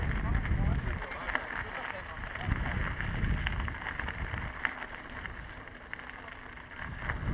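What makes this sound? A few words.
wind noise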